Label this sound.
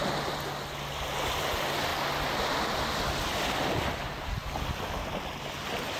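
waves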